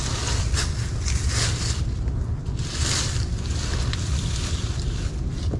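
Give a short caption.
Dry palm fronds crackling and crunching in repeated bursts, with scattered clicks, over a steady low rumble.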